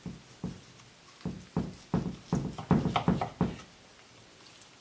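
A run of about ten soft knocks in quick, uneven succession, stopping about four seconds in.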